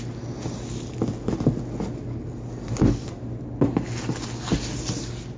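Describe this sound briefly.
Shrink-wrapped sneakers being handled on a cardboard shoe box: a few knocks.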